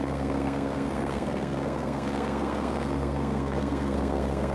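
Helicopter hovering overhead, its engine and rotor running steadily; the sound turns suddenly louder just before the end.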